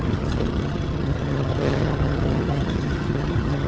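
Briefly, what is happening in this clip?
Riding noise picked up by a GoPro action camera on a Polygon Siskiu D5 mountain bike rolling along a city street: steady wind rush on the microphone and tyre rumble.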